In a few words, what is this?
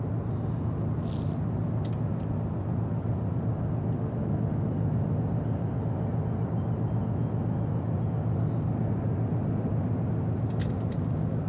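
ship engine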